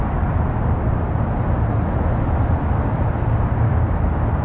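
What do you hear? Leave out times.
Freeway traffic on Interstate 5: a steady, unbroken roar with a constant low hum.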